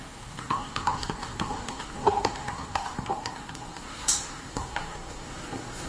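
Instant coffee being stirred into hot water in a glass cup: a spoon taps and clinks irregularly against the glass, each tap ringing briefly, for about four seconds.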